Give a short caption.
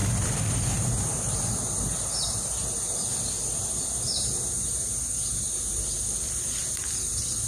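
Steady high-pitched drone of tropical forest insects.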